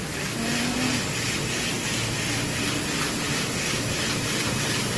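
Steady running noise of machinery, with a faint regular clatter about two to three times a second.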